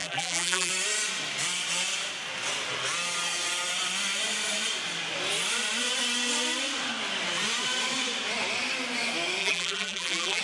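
Radio-controlled monster trucks racing on a dirt track, their small motors revving up and down in a high buzzing whine, with voices in the background.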